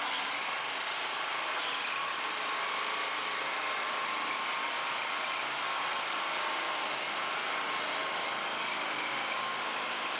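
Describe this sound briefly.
Small gasoline engine of an airless line-striping machine running steadily as it drives the paint pump.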